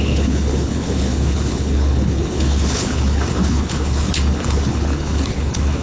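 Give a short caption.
Wind buffeting the microphone as a steady low rumble, with a few faint clicks as a hook is worked free of a walleye with pliers in a landing net.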